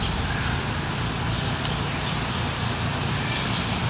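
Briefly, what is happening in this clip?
Outdoor ambience.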